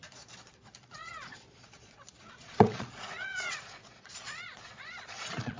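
A kitten mewing: short, high, rising-and-falling mews in three little clusters. There is a single loud thump about three seconds in and a softer bump near the end.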